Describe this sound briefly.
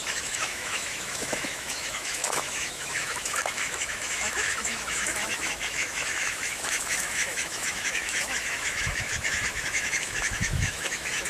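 Mallard ducks quacking off and on over a constant outdoor hiss, with a few low thuds.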